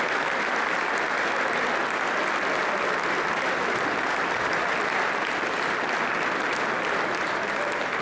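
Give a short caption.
Large crowd applauding.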